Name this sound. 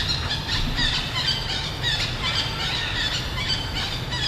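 animal calls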